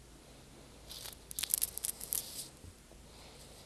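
A faint scratchy rustling noise in a cluster of short bursts, starting about a second in and lasting under two seconds, over quiet room tone.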